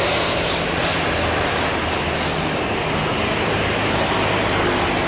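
Loud, steady jet noise from the twin engines of a China Airlines Airbus A350 as the airliner touches down and rolls out along the runway.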